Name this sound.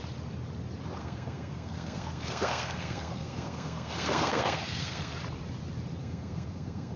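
ocean waves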